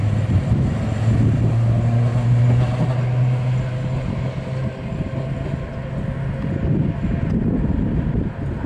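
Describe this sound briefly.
Manx Electric Railway electric tramcars running on the line.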